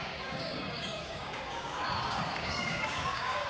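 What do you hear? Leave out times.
Basketball game sounds in an echoing gym: a ball bouncing on the hardwood floor among many short knocks, with voices of players and spectators calling out.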